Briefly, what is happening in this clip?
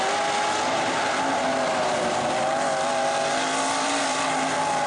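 Big-block engine of a mega mud truck revving hard as it drives through the mud, its pitch rising and falling again and again.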